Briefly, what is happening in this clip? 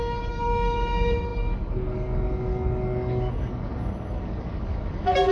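Truck air horns sounding.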